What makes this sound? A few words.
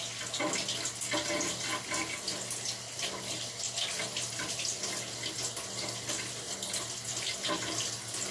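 running water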